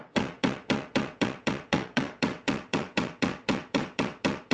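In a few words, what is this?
woodworking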